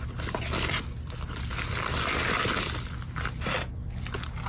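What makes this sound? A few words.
plastic packaging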